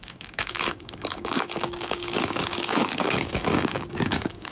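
Foil wrapper of a Topps 2020 Series 1 baseball card pack being torn open and crinkled as the cards are pulled out: a rapid, irregular crackling.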